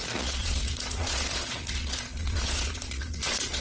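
Clear plastic wrapping crinkling and rustling as hands pull it open, in many short, uneven rustles over a steady low hum.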